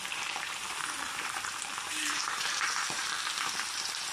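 Four eggs frying in a pan, a steady sizzle with scattered small crackles and pops.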